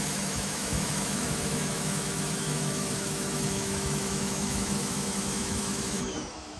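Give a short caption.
EDOU 20-inch stainless steel pressure washer surface cleaner running on concrete: a steady hiss of the spinning spray jets under the hood, with the hum of the 2300 PSI electric pressure washer pump.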